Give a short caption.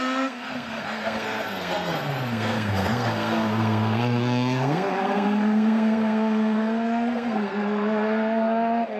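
Renault Clio slalom car's engine revving hard.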